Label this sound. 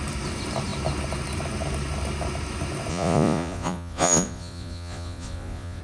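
pouring water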